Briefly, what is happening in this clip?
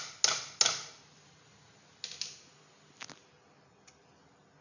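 A rice colander rapped against the rim of a metal cooking pot to knock out the last of the boiled rice.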